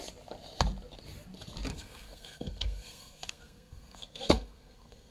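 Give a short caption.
Cloth rustling and handling noise as clothes are moved and folded near a phone's microphone, with many irregular knocks and bumps of the phone being handled.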